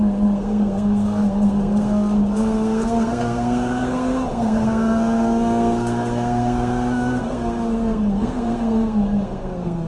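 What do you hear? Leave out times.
Race car's Bourne-built engine heard from inside the cabin, running hard at racing revs.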